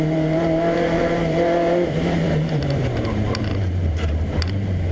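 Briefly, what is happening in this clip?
Rally car engine heard from inside the cockpit, its revs climbing and falling again and again as the car accelerates, shifts and slows.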